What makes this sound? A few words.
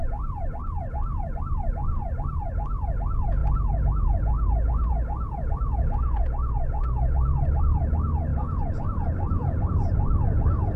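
siren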